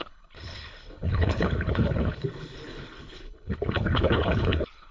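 Scuba diver breathing through a regulator underwater: two loud bursts of exhaled bubbles, about a second each and a couple of seconds apart, with a quieter hiss between them.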